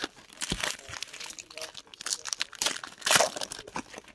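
Crinkling of torn foil trading-card pack wrappers being handled, in irregular bursts, loudest about three seconds in. A couple of dull knocks come from the cards or hands against the table.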